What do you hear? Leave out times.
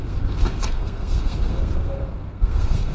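Paper sample sachets rustling and crinkling as they are handled in a cardboard box, with scattered light crackles and taps over a low rumble.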